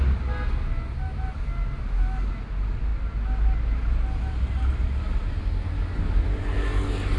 Taojiang Road, Shanghai - Walking on the street
Follow the footsteps, Walking on the street, In the bus station, erhu sound, Construction site sounds, Binaural recording, Zoom H6+ Soundman OKM II
Shanghai, China